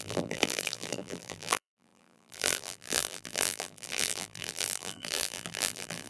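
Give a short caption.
Hands kneading, squeezing and stretching slime, including a foam-bead slime, with wet squishing and many quick clicks and pops of trapped air. It runs in stop-start takes.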